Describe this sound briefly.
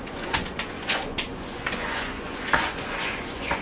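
Stir-frying dry curry in a pan: a steady sizzle with repeated scrapes and knocks of a spatula against the pan.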